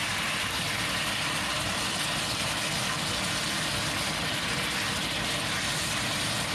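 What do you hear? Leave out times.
Pork ribs, corn and bell pepper frying in a nonstick pan: a steady sizzle.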